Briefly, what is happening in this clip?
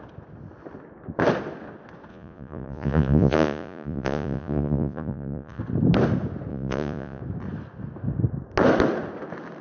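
New Year fireworks exploding in the air.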